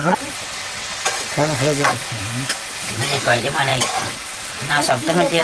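A metal ladle stirring and scraping in a wok of curry over a wood fire, with the pan sizzling throughout. A low human voice is heard briefly a few times.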